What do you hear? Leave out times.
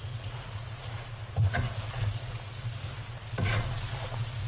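Prawn shells, garlic and dried shrimp sizzling as they are stir-fried in a pan.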